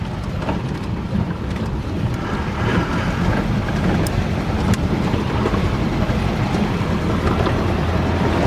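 A vehicle's engine drones steadily while the vehicle rolls over a rough dirt mountain road, with low rumbling road noise heard from inside the cabin.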